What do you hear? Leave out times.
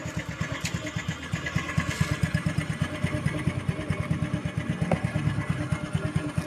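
TVS Scooty's single-cylinder engine idling steadily, a fast even putter.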